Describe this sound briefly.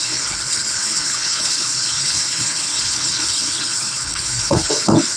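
Perforated steel spatula clattering and scraping against a metal kadai while stirring chilli powder into chicken pieces, over a steady hiss of the chicken frying in oil.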